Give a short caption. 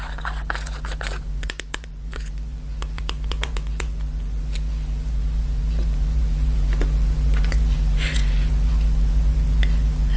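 Small tubs of texture gel being handled and a screw lid twisted: scattered sharp clicks.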